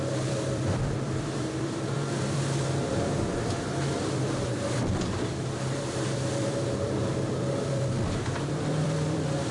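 Fishing boat's engine running steadily with a low hum, over a constant rush of sea and wind noise.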